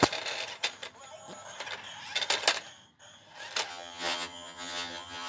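Small electric motors and plastic gearbox of a toy remote-control stunt car whirring, with its plastic wheels clattering and knocking on concrete as it tips up and spins. There is a series of sharp knocks and a brief pause about halfway.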